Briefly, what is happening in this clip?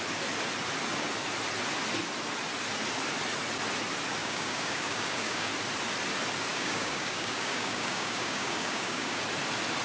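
Steady rush of running water flowing through hatchery egg trays, an even hiss with no breaks.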